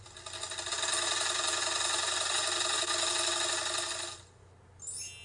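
Embroidery machine stitching at a steady fast rate for about four and a half seconds, then stopping. About half a second later a bright chime rings out and carries on over a low hum.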